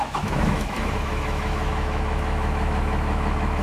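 12-valve Cummins inline-six diesel in a Chevy K30 squarebody starting up, heard from inside the cab. It catches about a second in and settles into a steady idle.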